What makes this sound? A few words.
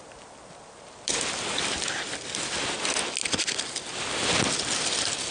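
twigs snapping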